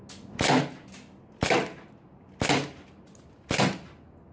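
Green-gas non-blowback airsoft pistol, an M92 replica, firing single shots: four sharp pops about a second apart.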